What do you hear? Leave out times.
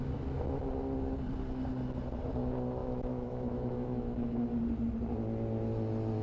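Kawasaki Ninja ZX-10R inline-four engine running at low, steady revs. Its pitch shifts a few times as the throttle changes.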